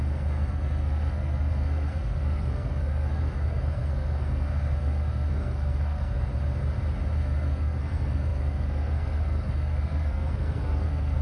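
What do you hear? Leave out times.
1972 Dodge van engine cold-started.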